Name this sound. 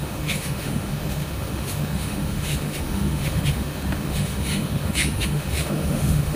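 paintbrush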